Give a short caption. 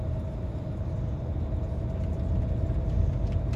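Steady low rumble of a coach bus on the road, heard inside the passenger cabin.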